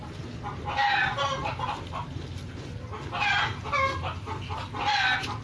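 Short animal calls, about six of them, each a brief pitched squawk or squeak, coming a second or two apart.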